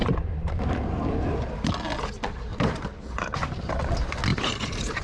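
Stunt scooter wheels rolling over skatepark concrete in a steady rumble, with a few sharp clacks of the scooter's deck and wheels hitting the ground.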